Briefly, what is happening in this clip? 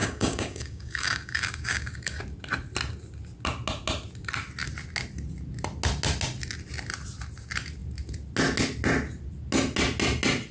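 Knife cutting through fresh fruit: a run of crisp cutting strokes, many of them in quick clusters.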